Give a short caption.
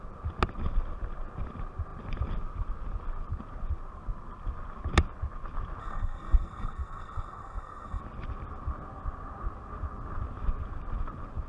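RadRover e-bike's 750 W hub motor whining steadily under power, over the low rumble of fat tyres on a dirt trail and wind on the microphone. Several sharp knocks come as the bike jolts over bumps.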